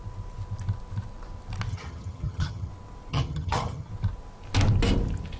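Irregular soft thumps of footsteps with a few sharper knocks and clatters, the loudest about five seconds in.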